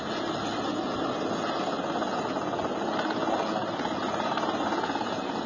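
A loud, steady engine noise running without a break.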